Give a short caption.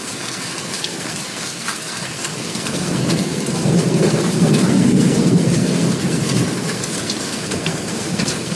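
Steady rain with rolling thunder from a thunderstorm.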